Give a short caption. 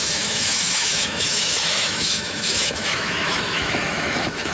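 1969 Electrolux Model 1205 vacuum cleaner running, sucking through its crevice tool over car carpet and seat trim: a steady rushing hiss of air that rises and falls as the nozzle moves, with scattered sharp clicks.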